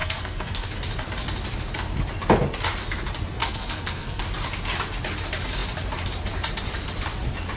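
Computer keyboard typed very fast: a dense, unbroken clatter of key clicks, with two heavier knocks, one about two and a half seconds in and one near the end.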